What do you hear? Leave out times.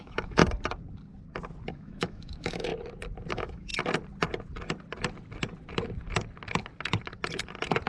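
Metal snap shackles and sheet blocks clinking and clicking against deck padeyes and the teak deck as they are clipped on to rig the gennaker sheets: many sharp clinks one after another.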